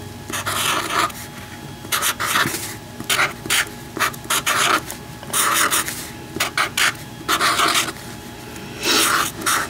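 Felt-tip marker scratching across notebook paper in short, irregular strokes, writing a series of numerals.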